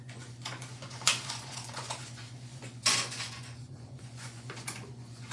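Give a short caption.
Metal forcible-entry hand tools knocking and clinking as they are picked up and handled.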